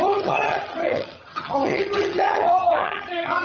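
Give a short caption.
Steel plate armour clanking and knocking as two armoured fighters grapple and strike each other, with many sharp impacts scattered through, amid shouting voices.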